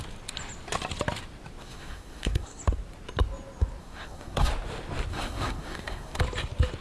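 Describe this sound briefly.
Hatchet splitting firewood into kindling on a chopping block: irregular sharp chopping blows, some in quick runs, with the wood cracking apart.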